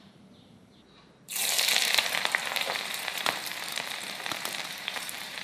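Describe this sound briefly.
Cumin seeds and black pepper sizzling in hot fat in a small tempering pan.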